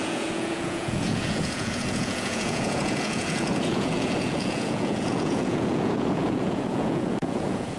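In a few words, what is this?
train horn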